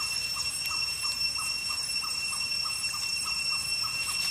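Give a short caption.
Outdoor forest ambience: a steady high-pitched drone in two tones.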